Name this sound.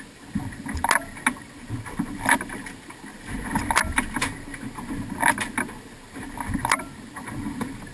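boat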